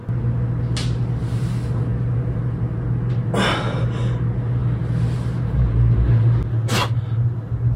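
A man's short, sharp breaths from effort while pressing through planche reps on parallettes, a few separate bursts with the strongest near the middle, over a steady low hum.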